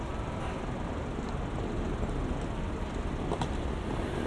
Anshusajikicho, Yamashina Ward, Kyoto, Kyoto Prefecture, Japan - 201811241756 JR Yamashina Station Roundabout Train Crossing
Title: 201811241756 JR Yamashina Station Roundabout Train Crossing
Date: 201811241756
Recorder: Zoom F1
Microphone: Roland CS-10EM
Location: Yamashina, Kyoto, Japan
GPS: 34.992086, 135.817323
Content: trains crossing people conversation japanese traffic yamashina jr old man young woman binaural japan